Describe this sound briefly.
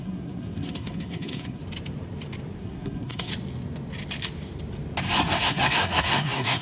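Asian pear being grated by hand on a plastic grater.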